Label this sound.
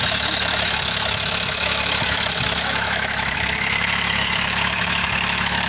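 tractor engine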